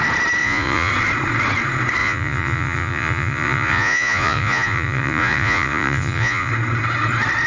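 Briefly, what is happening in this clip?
Monster truck engine running hard and steady, heard from inside the cab while the truck drives, with a low drone and a high whine that wavers in pitch above it.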